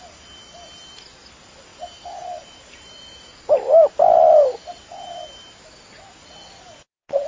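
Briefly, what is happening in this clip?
Spotted dove (tekukur) cooing.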